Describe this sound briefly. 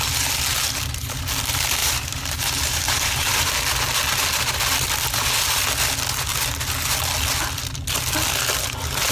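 Sheet of aluminium foil wrapping being crinkled and pulled off a package by hand, a continuous crackling crinkle with a few short pauses.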